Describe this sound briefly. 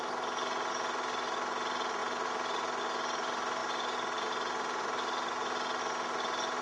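Film projector running: a steady mechanical whirr of its motor and film transport.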